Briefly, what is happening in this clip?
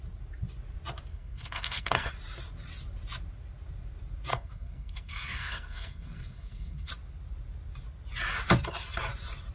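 Paper pages of a photo book being turned by hand.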